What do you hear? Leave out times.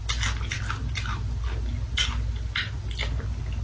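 A crunchy Paqui Haunted Ghost Pepper tortilla chip being bitten and chewed close to the microphone, with irregular sharp crunches throughout.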